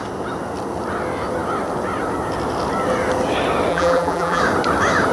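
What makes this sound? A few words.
birds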